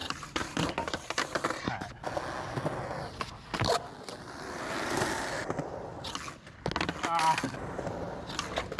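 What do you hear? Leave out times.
Skateboard on concrete: the wheels roll with a steady rumble, broken by many sharp cracks and clacks as the board is popped, lands and hits the ground during trick attempts.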